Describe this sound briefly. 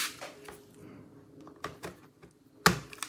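Plastic pry picks working around the seam of an Acer Nitro V 15 laptop's bottom cover.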